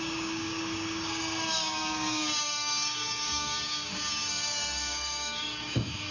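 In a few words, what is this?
electric drill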